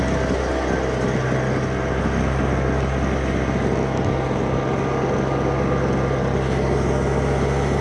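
An engine running steadily at a constant speed, a low even drone that cuts off suddenly near the end.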